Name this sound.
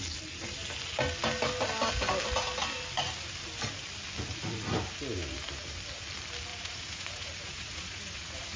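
food frying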